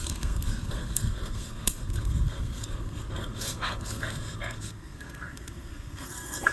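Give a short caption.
Small wood cooking fire crackling with scattered sharp ticks and snaps.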